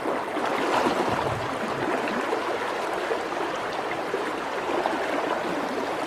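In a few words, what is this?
river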